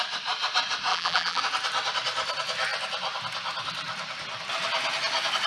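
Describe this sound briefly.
Model steam locomotive of the Danish DSB Litra N class chuffing in a quick, even rhythm as it pulls away with a coach.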